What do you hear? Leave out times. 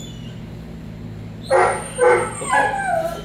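Young puppy yipping and whining.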